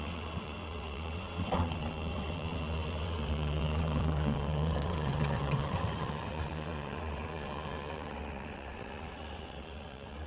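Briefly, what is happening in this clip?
Bobcat compact track loader's diesel engine running steadily as it clears snow.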